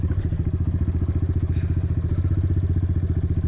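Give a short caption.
Dirt bike engine running steadily while being ridden, an even, fast pulsing beat.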